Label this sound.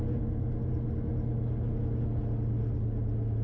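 car engine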